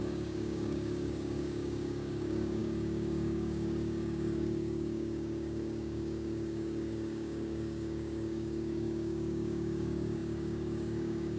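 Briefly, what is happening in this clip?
Motorboat engine running steadily under way.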